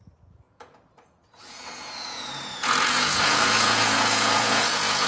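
Cordless drill driving a screw into a steel garage door panel: a few light handling clicks, then the drill starts about one and a half seconds in with a whine falling in pitch and grows louder about a second later, running steadily.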